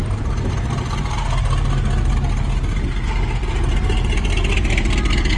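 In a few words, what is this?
car engine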